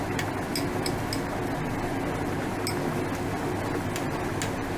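A metal spoon clinking several times against a small glass bowl, at irregular intervals, while stirring wheat flour into water to make a thickening slurry. A steady hiss runs underneath.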